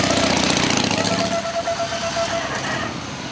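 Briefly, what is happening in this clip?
Motorcycles riding past one after another, engines revving as each goes by, with horns sounding in several long steady blasts.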